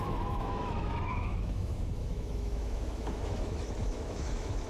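A truck's engine running with a heavy low rumble, and tires squealing during the first second and a half.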